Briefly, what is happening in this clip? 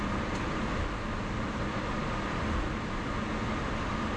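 Cabin noise of a Boeing 777-300ER taxiing, heard from a window seat beside the wing: its GE90-115B engines at taxi power give a steady hum with a higher whine over a constant rumble of the aircraft rolling on the taxiway.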